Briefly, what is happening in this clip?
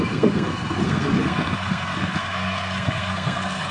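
Kubota DC-70 Plus rice combine harvester running steadily while cutting rice: a steady diesel engine hum with the drone of its threshing machinery. Wind buffets the microphone in irregular low gusts.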